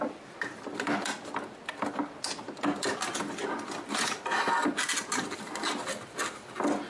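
Irregular clicks, knocks and scraping of plastic and sheet metal as an open computer power supply is handled and its cooling fan is worked loose and lifted out, with a sharper knock near the end.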